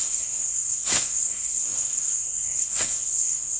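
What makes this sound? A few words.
machete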